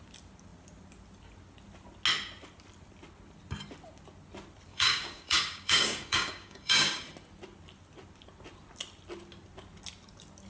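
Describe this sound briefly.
Close-up sounds of a person eating spicy chicken liver curry with fresh vegetables.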